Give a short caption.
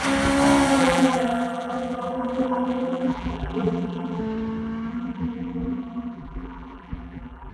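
Mk2 Ford Escort rally car at full throttle on a gravel stage, its engine note climbing and dropping through several gear changes as it approaches.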